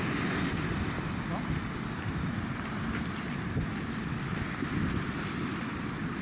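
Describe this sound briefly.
Wind buffeting the microphone in a flickering low rumble over a steady wash of sea surf.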